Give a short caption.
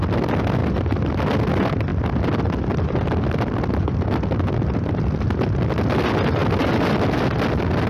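Steady rushing noise of wind on the microphone mixed with the rumble of a car on the road, heard from a car window open to the air.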